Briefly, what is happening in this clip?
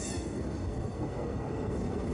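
Intermodal freight train's double-stack well cars and trailer flatcars rolling past: a steady rumble of wheels on rail.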